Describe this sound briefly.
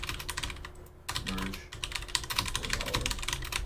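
Typing on a computer keyboard.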